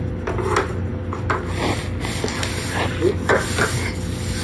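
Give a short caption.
A hand scraping and sweeping across the floor under a kitchen appliance, knocking small toy balls loose with scattered light taps and clicks.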